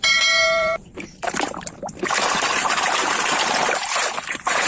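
A click and a short bell-like chime, then from about two seconds in, loud splashing and sloshing of muddy water as a plastic toy excavator is swished through it to wash it.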